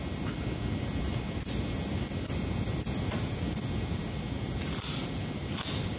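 Scattered sharp clicks and ticks, the loudest about four and a half seconds in, as nitrile-gloved hands knead and press a resin-soaked wrap flat around a bamboo bike-frame joint, over a steady low hum.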